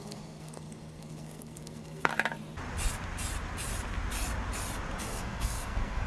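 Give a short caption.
Scattered light clicks and knocks of metal engine parts being handled and taken off.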